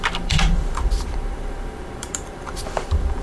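Typing on a computer keyboard: an irregular run of single keystrokes with short pauses between them.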